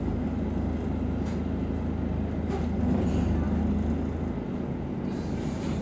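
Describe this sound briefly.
Cabin sound of a Volvo B10BLE city bus under way.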